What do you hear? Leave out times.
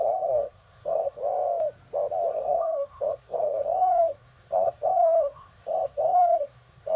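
Spotted doves cooing loudly.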